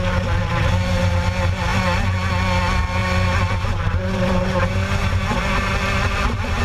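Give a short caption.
Gilera racing kart engine at full race pace, its note climbing in pitch along each straight and falling back when braking for the corners, again and again through the lap.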